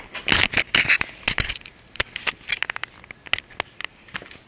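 Irregular clicks, crackles and rustles of a handheld camera being handled and swung around, loudest in the first second.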